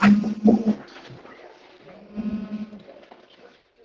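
Sheep bleating twice, with a wavering pitched call near the start and a second shorter one about two seconds later.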